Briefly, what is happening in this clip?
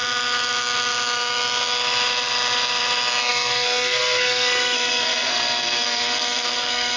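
Align T-Rex 600 nitro RC helicopter in forward flight: its OS .55 two-stroke glow engine and spinning rotors give a steady, high-pitched whine.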